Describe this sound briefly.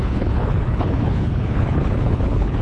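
Heavy, steady wind buffeting the microphone aboard a boat under way on open water, with water and boat noise underneath.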